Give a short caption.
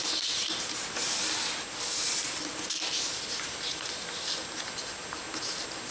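A sheet of white paper being folded by hand: rustling as it is handled and turned, with short scrapes as fingers press and run along the creases.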